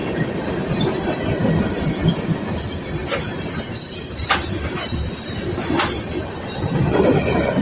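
Freight train cars, tank cars and covered hoppers, rolling past close by: a steady rumble of steel wheels on rail with a few sharp clicks as the wheels cross rail joints.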